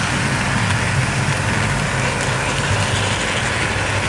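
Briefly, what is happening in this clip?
OO gauge model goods train of tank wagons running past on the track: a steady rolling whirr of small wheels on rail with a low motor hum.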